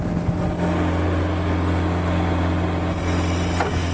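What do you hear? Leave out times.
Diesel Kubota engine of a truck-mounted sealcoating unit running steadily at raised RPM, driving the air compressor, while the material pump cycles to charge the system through the open recirculation valve.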